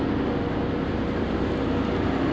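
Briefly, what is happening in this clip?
Engines of a Carver 504 motor yacht running steadily under way, a low, even drone.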